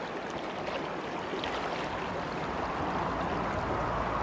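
Shallow freestone stream running over cobbles: a steady rush of water that slowly gets louder.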